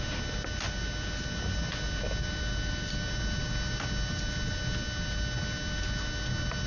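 Muffled low rumble of gusting storm wind, with a constant electrical hum over it and a few faint ticks.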